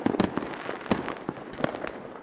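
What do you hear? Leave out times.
Fireworks display.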